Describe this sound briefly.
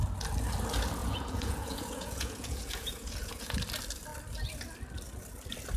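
Wind rumbling and buffeting on a handheld camera's microphone while it moves along, coming in gusts, with scattered light clicks of handling.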